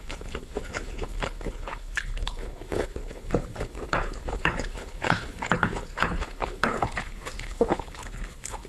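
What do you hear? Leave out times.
Close-miked chewing and mouth sounds of someone eating gumbo with rice: a continuous run of soft clicks and smacks, busier in stretches.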